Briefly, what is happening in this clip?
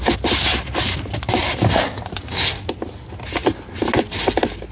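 Irregular clicks, scrapes and rubbing of a screwdriver working the single mounting screw on the hazard relay's metal bracket, with hands handling the relay and surrounding plastic trim.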